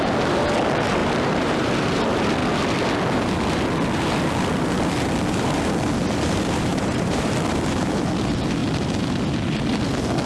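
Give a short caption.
Husqvarna 701's single-cylinder engine running at road speed under heavy wind rush on the microphone.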